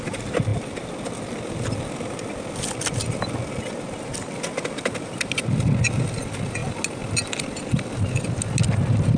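Wood fire burning in a tin-can stove, with scattered sharp crackles and pops over a low rumble that swells twice, about five and a half seconds in and near the end.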